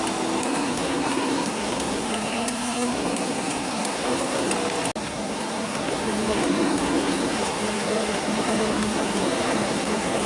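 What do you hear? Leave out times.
Steady engine drone and road noise heard from inside a vehicle, with a low hum that drifts slightly in pitch.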